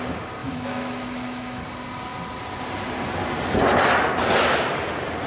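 Half-round gutter roll forming machine running, steel strip feeding through its forming rollers: a steady hum with a click just after the start. A louder noisy rush comes about three and a half seconds in, and a smaller one near the end.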